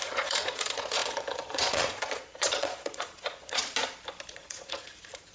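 Sizzix Big Shot hand-crank die-cutting machine running a die and gold foil through its rollers, cranked through more than once so the detailed frame cuts cleanly. The sound is irregular clicks and knocks from the handle and plates, the loudest about one and a half seconds in.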